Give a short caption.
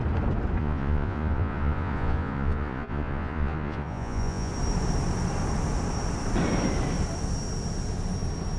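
Loud vehicle and traffic noise, cut into sections that change abruptly several times.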